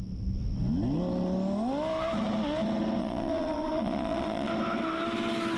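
Lamborghini Huracán's V10 engine accelerating hard toward and past the camera. Its pitch climbs in two steps over the first two seconds, holds high and steady, then dips slightly near the end as the car goes by.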